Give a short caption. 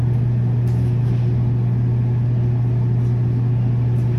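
A steady low hum of room background noise that does not change, with a few faint ticks now and then.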